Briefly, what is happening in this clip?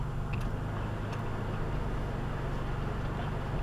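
A 4x4's engine running at low, slowly varying speed, a steady low drone, with scattered clinks and knocks of the vehicle working over a rough trail.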